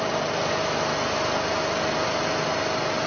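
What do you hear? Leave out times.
J.P. Sauer WP311L marine piston air compressor running steadily under power, with a constant mechanical hum and clatter.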